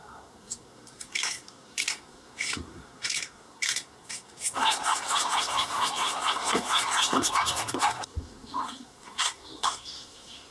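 A spoon stirring thick chili-paste sauce briskly in a small stainless steel bowl, a fast run of scraping strokes, several a second, for about three seconds that stops suddenly. Before and after it, a few separate sharp clicks of a spoon against the bowl.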